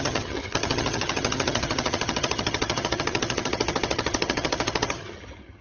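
Machine gun on a bipod firing on full automatic: a short burst, then one long unbroken burst of rapid, evenly spaced shots lasting about four and a half seconds. The firing stops about four and a half seconds in and its echo fades away.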